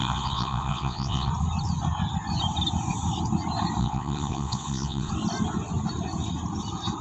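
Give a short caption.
Rural field ambience: wind buffeting the microphone with a steady low rumble, and many small birds chirping.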